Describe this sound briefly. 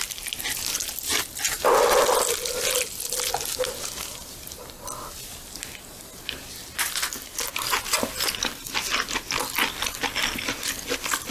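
Close-up eating sounds of barbecue ribs: wet chewing and mouth smacks mixed with tender meat being torn off the bone by hand, many short sharp clicks in quick succession.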